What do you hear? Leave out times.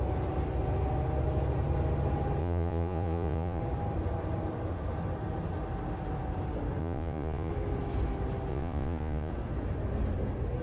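Scania K320UA articulated bus heard from inside the passenger cabin while it drives: its diesel engine and road noise.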